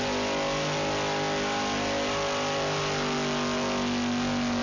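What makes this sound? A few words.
tractor engine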